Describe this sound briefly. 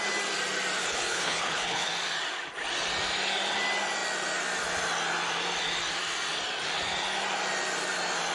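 EGO POWER+ cordless power head with a 22-inch bristle brush attachment running steadily, its electric motor whining while the spinning bristles sweep through dead grass and thatch.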